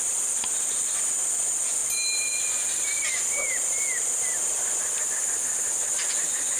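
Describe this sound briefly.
Steady high-pitched buzzing of insects, unbroken throughout.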